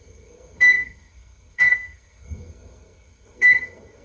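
Whirlpool electric range's control panel beeping as its keypad is pressed: four short, high beeps, two close together, a pause, then two more.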